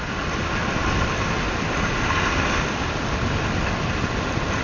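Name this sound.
wind and waves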